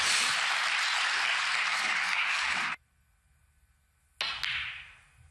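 Audience applauding, cut off abruptly about two and a half seconds in. Then, after a pause, two sharp clicks of snooker balls being struck by the cue about four seconds in, with further clicks near the end.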